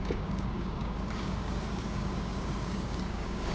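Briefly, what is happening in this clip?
A fire engine's engine and pump run steadily with a constant whine, under scattered knocks and scraping of tools working through the burnt trash in a steel dumpster.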